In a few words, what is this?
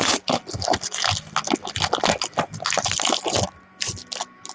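foil wrapper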